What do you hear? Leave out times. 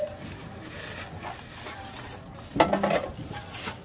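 Metal bread tins being pulled across a brick oven floor with an iron hook, scraping and clanking.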